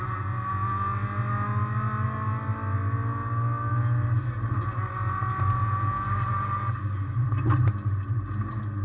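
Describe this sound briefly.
Subaru Impreza WRX STI's turbocharged flat-four engine heard from inside the cabin.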